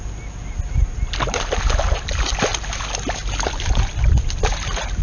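A hooked channel catfish thrashing at the surface beside a kayak, a rapid, irregular run of splashes beginning about a second in.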